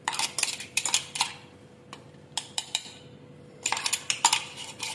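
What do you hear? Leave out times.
A steel spoon scraping and clinking against the inside of a stainless-steel mixer-grinder jar, emptying out ground peanuts.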